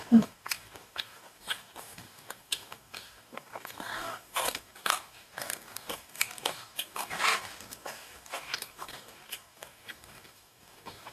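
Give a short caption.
A person chewing and crunching food close to a clip-on microphone, with many irregular wet mouth clicks.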